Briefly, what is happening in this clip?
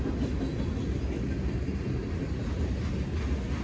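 Freight train cars rolling past close by: a steady rumble of steel wheels on the rails, with quick repeated clicking as the wheels pass over rail joints.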